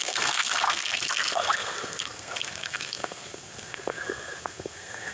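Water splashing and dripping, busiest in the first two seconds and thinning out to scattered drips.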